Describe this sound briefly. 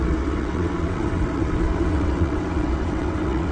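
Steady running noise of a vehicle, with a constant low hum and no breaks.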